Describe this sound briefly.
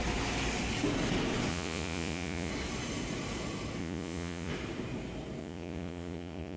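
E491 series East i-E three-car electric inspection train pulling away: its wheels click over rail joints in six pairs, one pair per bogie, coming closer together as it gathers speed, under a whine that rises in pitch.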